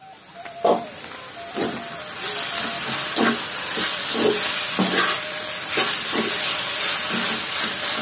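Chopped amaranth greens sizzling in oil in an iron kadai while a steel spatula stirs them, scraping and tapping against the pan every second or so. A sharp clank about half a second in.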